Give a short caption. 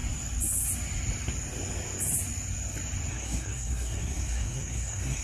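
Night insects calling: a steady high-pitched drone.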